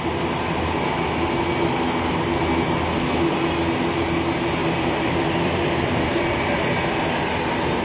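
Airbus A330-300's jet engines running at taxi power: a steady rushing noise with a thin high whine and a low hum over it.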